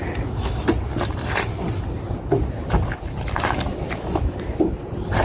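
Slow, uneven footsteps and the tip of a walking cane tapping on an asphalt driveway: scattered sharp clicks, irregularly spaced.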